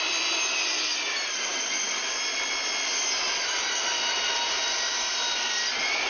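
RIDGID sliding compound miter saw running at full speed with a high whine as its blade cuts through a wooden board. Near the end the motor is released and the blade winds down, the whine falling away.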